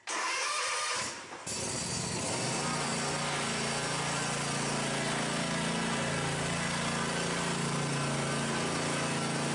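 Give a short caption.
Zero-turn riding mower's engine being started: two short bursts of cranking.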